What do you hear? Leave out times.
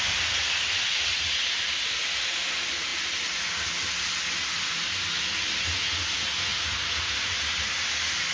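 Model trains running on a home layout: a steady hissing noise of small wheels on track and electric motors.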